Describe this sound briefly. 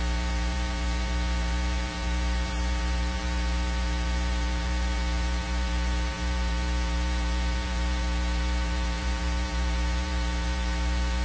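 Steady electrical mains hum, a stack of even overtones over a constant hiss.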